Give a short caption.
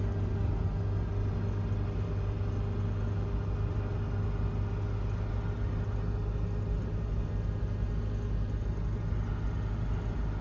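1952 Morris Minor's side-valve four-cylinder engine running steadily under way, heard from inside the car's cabin along with road noise, with a strong low hum at an even speed.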